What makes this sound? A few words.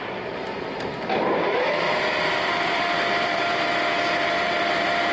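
lathe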